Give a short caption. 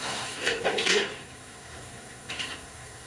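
Wooden knocks and clatter as the parts of an American walnut highboy table are handled and the shelf and base frame are taken apart.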